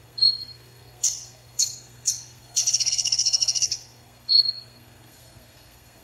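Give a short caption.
Caged male Van Hasselt's sunbird (konin) singing.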